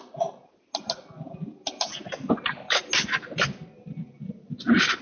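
Irregular light clicks and taps from rigid plastic trading-card holders being handled, with one sharper tap about three seconds in and a short rustle near the end.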